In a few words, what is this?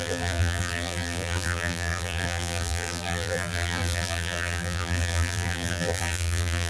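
water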